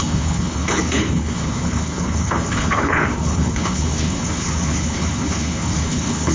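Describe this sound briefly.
Food sizzling in a frying pan while a wooden spatula stirs.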